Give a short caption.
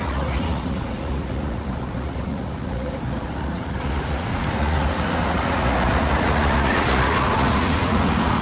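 Road traffic: a steady hum of cars, with two vehicles passing that swell and fade.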